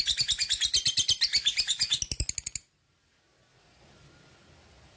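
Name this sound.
lovebird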